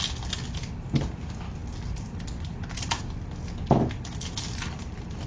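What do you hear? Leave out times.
Foil wrapper of a 2004 Upper Deck Legends Timeless Teams trading-card pack crinkling as it is torn open and handled by hand.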